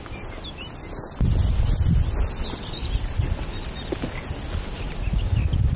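Small birds chirping in the background, with an irregular low rumble and rustle of someone walking through tall grass starting about a second in.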